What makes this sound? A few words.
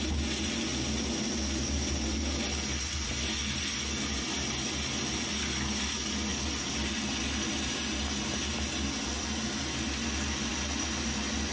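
camp stove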